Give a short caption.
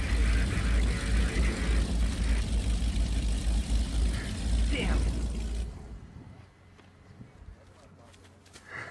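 Propeller aerobatic plane's engine droning, its pitch falling as it passes.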